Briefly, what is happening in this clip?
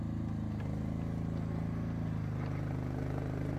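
Mini excavator engine running steadily while digging.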